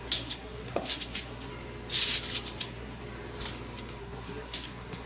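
Aluminum foil crinkling in a few short rustles as a raw, spatchcocked turkey is turned around and set down on it, with a sharp click about a second in and the loudest rustle a little after two seconds.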